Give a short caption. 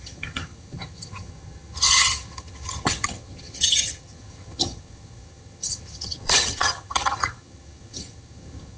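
Small plastic pencil-sharpener cases being handled, with irregular clicks and snaps of the plastic lids and rattling of small beads and sequins as they are shaken and tipped out onto slime.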